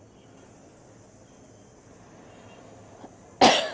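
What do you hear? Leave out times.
Night insects, crickets by their sound, chirping steadily in a high band.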